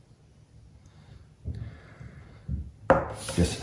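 Kitchen knife cutting the rind off a block of hard cheese on a plastic cutting board: quiet cutting and rubbing, with a few short knocks, the loudest about three seconds in.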